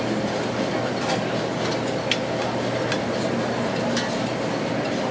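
Restaurant background noise: a steady roar with a few sharp clicks scattered through it.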